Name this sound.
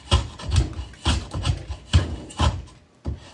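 drawknife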